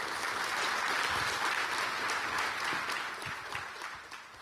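Audience applauding. The applause builds to its loudest about one and a half seconds in, then gradually fades.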